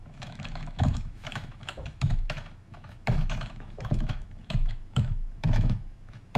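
Typing on a computer keyboard: irregular keystrokes in short runs with brief pauses between them.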